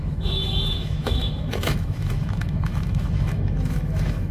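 White foam packing squeaking as a knife blade is worked through it, twice in the first two seconds, followed by a sharp click; smaller clicks and handling noises follow over a low steady rumble.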